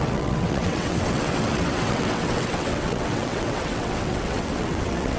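Steady, loud rush of heavy rain and floodwater spilling over flooded rice terraces, a continuous hiss and roar with no breaks.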